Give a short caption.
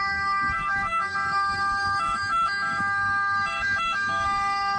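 Ambulance two-tone siren wailing steadily, switching back and forth between two pitches.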